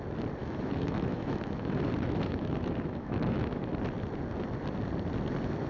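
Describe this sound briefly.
Wind buffeting the microphone of a helmet-mounted camera on a moving motorcycle, rising and falling in gusts, with the bike's engine and tyre noise running underneath.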